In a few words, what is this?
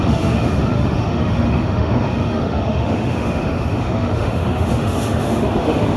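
freight train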